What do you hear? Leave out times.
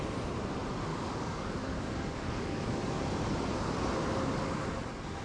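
Ocean surf breaking on the beach, a steady dense rush, with wind rumbling on the microphone.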